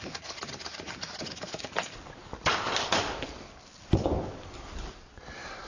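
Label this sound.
tin snips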